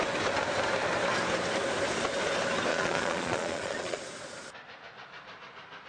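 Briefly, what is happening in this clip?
Steam-hauled passenger train passing close by.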